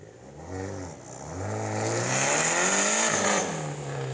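A car accelerating past close by: the engine note climbs and the tyre and road noise build to a peak about three seconds in, then the pitch drops away as it goes by.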